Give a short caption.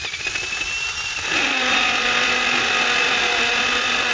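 An electric drill boring a return pipe hole through the pond's insulated block wall. First comes a run of scattered clicks and knocks.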